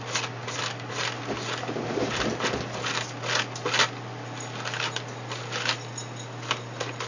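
Quick, uneven paintbrush strokes brushing and scraping across a paper art-journal page, a few strokes a second, over a steady low hum.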